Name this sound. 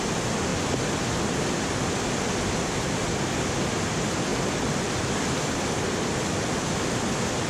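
river rapid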